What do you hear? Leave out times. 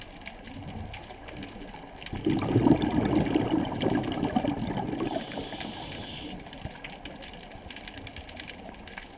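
Scuba diver breathing through a regulator underwater.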